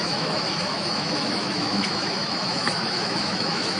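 Forest insects buzzing steadily at one high pitch, with two faint ticks in the second half.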